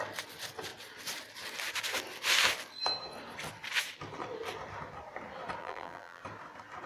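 Irregular scraping and rubbing strokes against the cracked glass back of a phone, with scattered small clicks; the two longest strokes come about two and a half and four seconds in.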